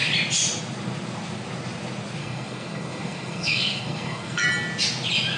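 Alexandrine parakeet calling in short squawks and chirps: a loud burst at the very start, then several shorter calls between about three and a half and five seconds in, one of them a clear pitched note.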